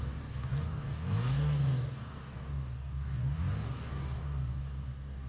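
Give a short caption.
Toyota LandCruiser 4WD engine running under load in deep mud, revving up and back down several times.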